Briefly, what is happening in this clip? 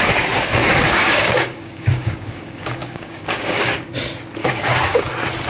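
Paper towel rustling and crumpling as it is handled.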